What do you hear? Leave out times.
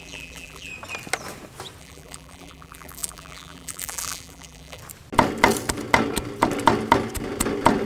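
A chicken clucking briefly.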